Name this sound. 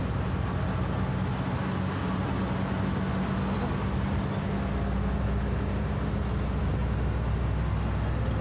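bus horn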